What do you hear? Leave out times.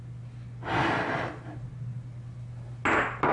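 Handling noises of a brass wax seal stamp at a table.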